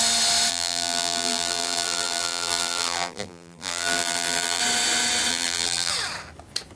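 Small cordless drill drilling pilot holes for wood screws: it runs at a steady whine for about three and a half seconds and winds down, then runs again for about two seconds and winds down, with a sharp click after each run.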